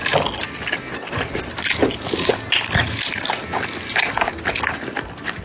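A person eating up close to the microphone: irregular crunchy bites and chewing, loudest a little after the middle.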